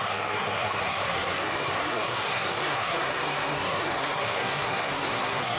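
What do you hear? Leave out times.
Harvestline mobile cable yarder running steadily, hauling its grapple carriage along the skyline.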